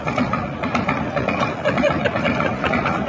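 An engine idling steadily, with people talking over it.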